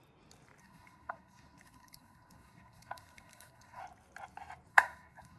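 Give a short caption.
Metal fork and spoon scraping and clicking on a wooden serving board and against each other while grilled fish is pulled off the bone.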